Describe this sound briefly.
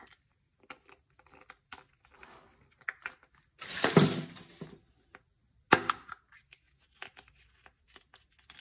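Crinkling and tearing of the foil wrapper on a Chupa Chups chocolate surprise ball, with handling of a clear plastic toy capsule and its paper leaflet.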